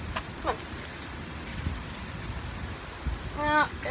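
Mostly a low outdoor rumble with a few soft thumps, then a woman's voice in a short call near the end.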